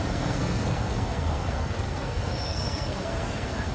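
Steady low rumble of street traffic and vehicle engines, with a faint high whine partway through.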